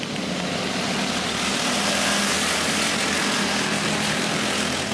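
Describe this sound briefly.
Several small go-kart engines running flat out as the karts lap a dirt oval.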